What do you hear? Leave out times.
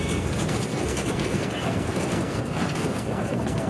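Steady city road traffic noise heard from a moving vehicle, with voices mixed in.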